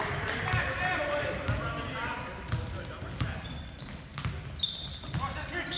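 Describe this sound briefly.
Basketball game on a hardwood gym court.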